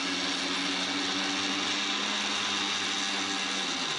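Electric mixer-grinder running at full speed with its small steel jar, its blades grinding Oreo biscuits to powder. Near the end the motor's hum drops in pitch as it is switched off and winds down.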